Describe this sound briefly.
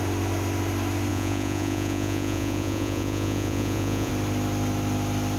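Tractor engine and the wheat thresher it drives through a PTO shaft and V-belts, running at a steady speed. A loud, even drone with a strong low hum and several steady tones above it.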